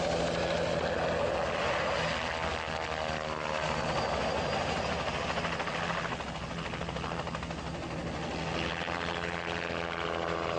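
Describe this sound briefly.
Light helicopter flying low overhead, its rotor and engine noise sliding up and down in pitch as it passes back and forth.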